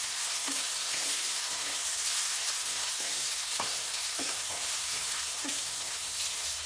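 Diced carrots and potatoes sizzling in hot oil and ghee in a kadai, with a steady frying hiss. A wooden spatula stirs them, scraping and knocking against the pan several times.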